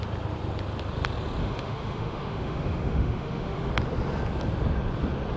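Road vehicle on the move, heard from on board: a steady low rumble with wind buffeting the microphone, and a few light clicks.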